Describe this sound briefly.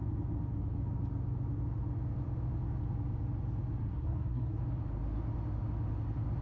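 Engine of a sport-fishing charter boat running steadily under way, loud and close from on deck, a low, even pulsing drone.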